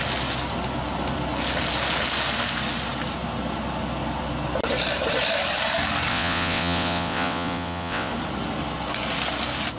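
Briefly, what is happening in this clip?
Twin-shaft shredder's interlocking cutter discs turning and breaking up material fed into them, over a steady motor hum.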